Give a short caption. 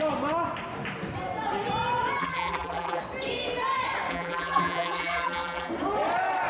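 Basketball dribbled and bouncing on a hardwood gym floor, under a steady mix of shouting voices from players, coaches and spectators, all echoing in a large gymnasium.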